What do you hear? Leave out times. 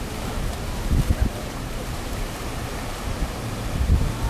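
Ocean surf washing over and around shoreline rocks.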